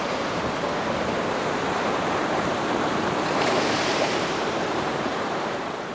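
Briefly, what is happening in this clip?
Ocean surf washing steadily on a beach, in two stretches.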